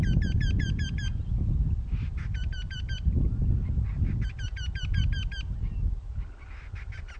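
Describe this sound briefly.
Eurasian wrynecks giving their spring courtship calls.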